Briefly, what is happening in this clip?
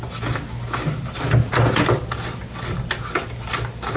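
Mounting knob of an RF aligner turned by hand to tighten it onto a clamp's metal mounting plate: faint scattered clicks and rubs of fingers and parts.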